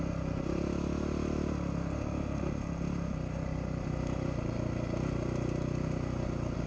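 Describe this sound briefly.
Dirt bike engine running as the bike rides a dirt trail, its pitch rising and falling with the throttle, heard from on the bike itself.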